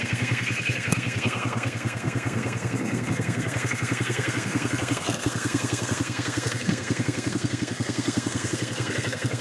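Quad bike (ATV) engine running steadily at low revs, its firing pulses even, with no revving.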